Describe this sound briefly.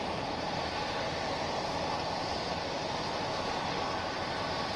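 Airbus EC135 helicopter's twin turboshaft engines and main rotor running steadily on the ground before take-off: a steady turbine whine over a rushing rotor noise.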